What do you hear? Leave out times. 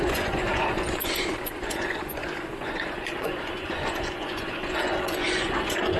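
Voltbike Enduro electric mountain bike riding a bumpy dirt trail: the motor's steady whine under rapid clicks and rattles from the bike's drivetrain and frame jolting over bumps.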